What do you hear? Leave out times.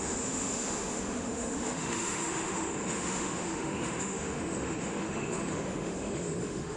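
81-717.5M Moscow metro car running through a tunnel, heard from inside: a loud, steady roar of wheels on rail.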